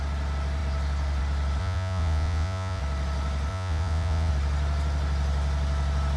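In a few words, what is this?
grader engine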